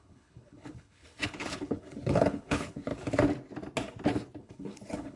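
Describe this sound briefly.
Cardboard being cut out with scissors.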